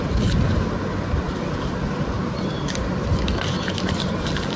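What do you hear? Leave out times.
Thin brown paper packet being torn and crumpled open by hand, a scatter of short irregular crackles and crinkles over a steady low background rumble.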